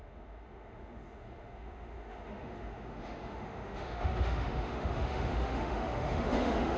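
New York City subway train approaching through the tunnel into the station: the rumble of steel wheels on the rails grows steadily louder, getting heavier about three and a half seconds in.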